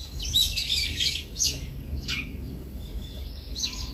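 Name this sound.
birds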